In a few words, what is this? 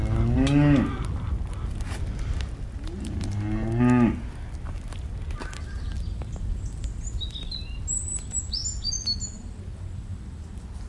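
cow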